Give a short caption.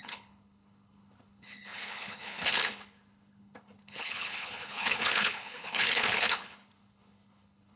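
Hand tools and metal engine parts on a walk-behind mower: a run of separate clinks and knocks as the blower housing and recoil starter are fitted.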